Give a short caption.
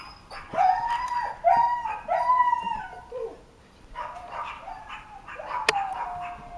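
Dog giving a run of short, high yelping barks.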